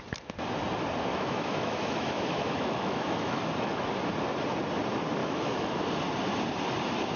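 Steady rush of ocean surf, starting abruptly about half a second in and cutting off just before the end.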